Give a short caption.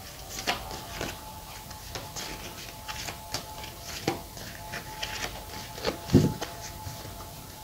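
A deck of tarot cards shuffled and handled by hand: faint, irregular clicks and soft rustles of the cards.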